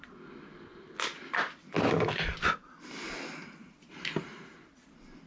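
Sharp clicks and knocks of a snowblower's recoil pull-starter being worked by hand, with a loud rattling clatter about one and a half seconds in, a short rustle after it and one more click near the end.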